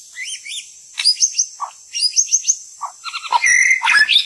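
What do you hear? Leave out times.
White-rumped shama singing: a long string of varied whistled and warbling phrases separated by short pauses, with a few short harsh notes among them, over a steady faint high-pitched hiss.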